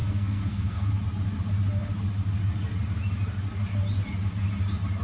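Steady low rumble of a stationary vehicle's engine idling.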